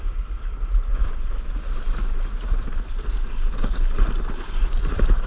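Wind buffeting the microphone in a heavy, gusting rumble, with water sloshing and splashing around a stand-up paddleboard moving over the sea.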